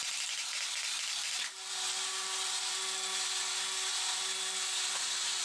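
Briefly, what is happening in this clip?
Battery-operated tin robot toy's small electric motor and metal gear train running, a fast, continuous clicking rattle.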